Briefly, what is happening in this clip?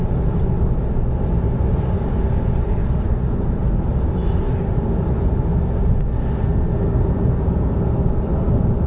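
Steady road noise inside a moving car at highway speed: engine and tyre rumble.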